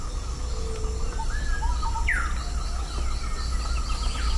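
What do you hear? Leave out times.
Tropical rainforest ambience: insects trilling in fast pulsed rhythms under several birds calling.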